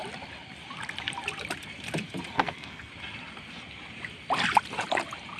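Fishing net being hauled in over the side of a small boat, water dripping and splashing off the mesh in irregular bursts.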